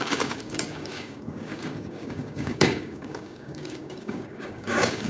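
Scissors cutting packing tape on a cardboard box, then the cardboard flaps being pulled open with crinkling, scraping and tearing of tape. A sharp crack about halfway through is the loudest sound.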